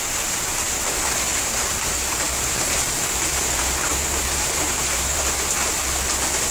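Steady background hiss with a low hum underneath and a few faint ticks.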